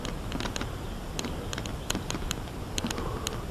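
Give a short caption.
Mountain bike rolling along a rough single-track trail: quiet, irregular sharp clicks and rattles from the bike over a faint rustle.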